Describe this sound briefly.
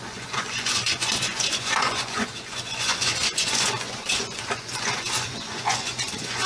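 Dog eating from a metal bowl: irregular chewing and crunching, with the odd sharper knock of teeth or muzzle against the bowl.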